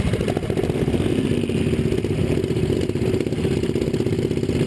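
Small mini-bike and pit-bike engines running at idle together, a fast, steady putter.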